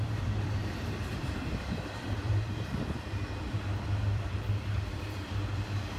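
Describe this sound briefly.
Cars of a Norfolk Southern intermodal freight train, flatcars and well cars loaded with highway trailers and containers, rolling past on the rails with a steady low rumble of steel wheels.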